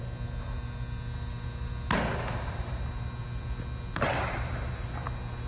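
A baseball smacks into a leather fielder's glove about four seconds in, a sharp pop that echoes through the big hall. A fainter echoing crack comes about two seconds before it, over a steady low hum.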